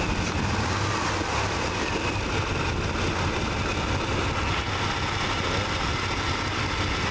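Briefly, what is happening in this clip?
Freshly rebuilt V6 engine of a Chevrolet S-10 Blazer idling steadily with the hood open. Its exhaust runs through a battered muffler that the owner says is farting and needs replacing.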